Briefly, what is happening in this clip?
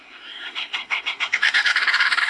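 Red junglefowl (labuyo) calling.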